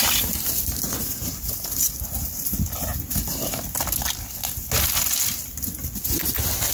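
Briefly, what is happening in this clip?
Crunching and rustling of someone walking over frost-stiff grass and pushing through dry brush stems, an uneven run of small crackles.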